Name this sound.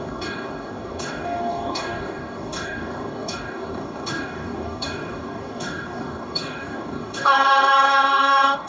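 crossing bell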